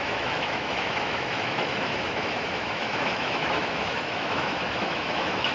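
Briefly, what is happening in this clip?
Heavy rain falling steadily, a dense even wash of sound with scattered small drop impacts.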